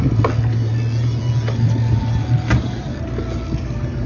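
Boat's outboard motor running with a steady low hum that eases off about three seconds in, with a few sharp knocks on top.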